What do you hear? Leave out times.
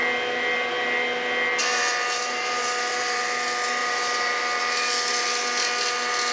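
Benchtop jointer running.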